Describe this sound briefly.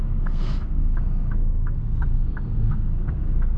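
Mercedes Actros tractor unit's 510 bhp straight-six diesel running as the truck drives off with no trailer, heard from inside the cab as a heavy low rumble. A regular ticking sounds over it.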